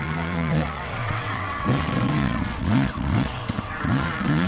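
Dirt bike engine revving in quick throttle blips, its pitch steady at first, then rising and falling several times in a row through the second half.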